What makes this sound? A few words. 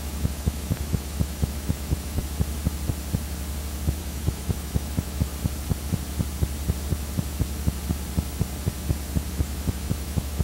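electrical hum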